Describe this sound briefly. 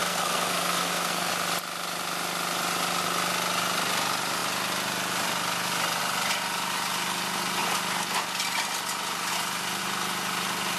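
Small engine running steadily, driving a shredder as coconut palm fronds are fed in and chopped into fibre, with scattered crackle from the cutting.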